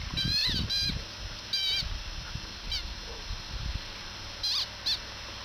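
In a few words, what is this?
squeaky toy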